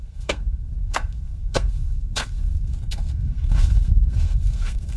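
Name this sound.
clicks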